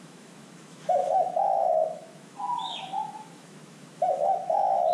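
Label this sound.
dove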